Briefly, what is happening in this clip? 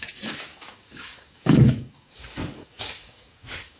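Handling noises as wooden-cased Ford Model T trembler coils are moved about and set on a wooden workbench.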